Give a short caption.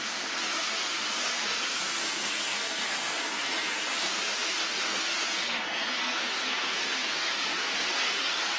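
Steady, loud hiss and hum of a plastic twine and raffia production line running, with the extruder, stretching rollers and winding machines going together and no single beat standing out.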